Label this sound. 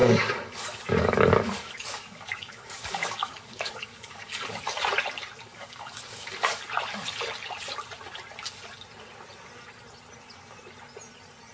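animal call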